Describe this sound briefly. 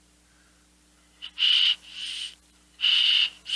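Air hissing and whistling through an e-cigarette atomizer as it is drawn on.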